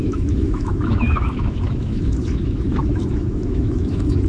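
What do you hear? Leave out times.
Canoe paddling: paddle strokes with water splashing, dripping and lapping at the hull, over a steady low rumble.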